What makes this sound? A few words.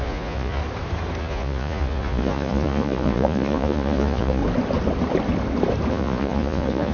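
cement mixer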